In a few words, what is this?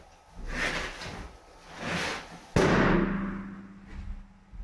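balloon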